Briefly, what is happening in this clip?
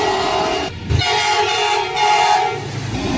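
Horn of a 2800 class freight locomotive sounding a long string of blasts, some short and some drawn out, several notes sounding together.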